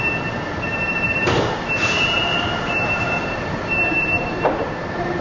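Fuzhou Metro Line 4 six-car automatic train running slowly in a tunnel, heard from the front cab. A high, steady-pitched wheel squeal comes and goes over the running noise. There is a sharp knock about one and a half seconds in and a lighter one near the end.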